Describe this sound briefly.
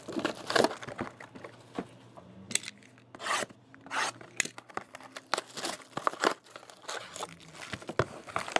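Clear plastic shrink wrap torn off a sealed box of trading cards and crumpled.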